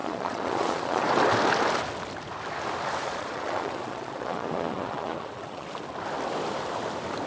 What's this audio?
Soundscapes > Nature
Ocean Pier - Sloshing Water, Salt Spray
Waves breaking against a concrete pier. Recorded with a Zoom H2n in 4 channel surround mode
beach, breaking, breaking-waves, coast, coastal, crashing, lapping, ocean, pier, relaxing, sea, sea-shore, seashore, seaside, shore, splash, splashing, spray, surf, tide, water, wave, waves